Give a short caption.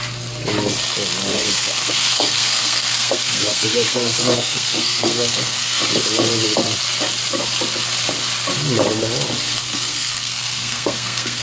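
Garlic and onion sizzling in hot oil in a nonstick wok, with a wooden spatula scraping and stirring now and then.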